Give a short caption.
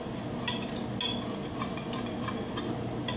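Metal wire whisk beating an egg, cream and vanilla mixture in a measuring jug. The wires tap and clink against the side of the jug in quick, irregular clicks.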